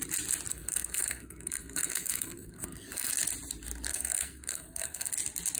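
Plastic 3x3 Rubik's cube being scrambled by hand, its layers twisted quickly in a rapid, irregular run of clicks and clacks.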